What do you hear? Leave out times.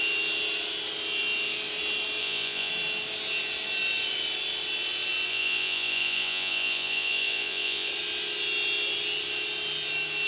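Mini UH-60-style 3-channel coaxial RC helicopter in flight: its small electric motors give a steady high whine along with the buzz of the twin rotors.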